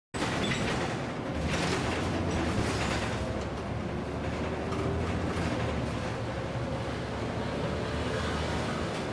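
Cabin noise inside a moving city bus: a steady low engine hum with road and body rumble. It cuts in after a brief gap at the start.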